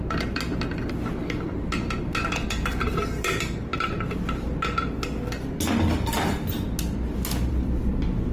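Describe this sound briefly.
Small metal clicks and clinks of parts and tools against a pressure cooker as a new handle is fitted with its lock washer and tightened.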